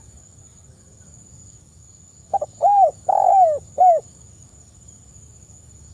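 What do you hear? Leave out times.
Spotted dove cooing softly.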